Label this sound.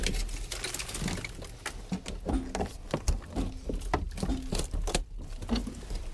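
hammer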